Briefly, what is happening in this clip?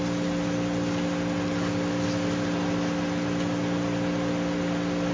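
Steady electrical mains hum, a few fixed low tones over a constant hiss.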